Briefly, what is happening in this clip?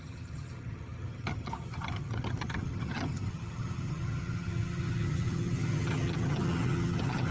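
Ceramic cabinet knobs clinking against each other in a cardboard box as they are picked through, in a handful of sharp clicks.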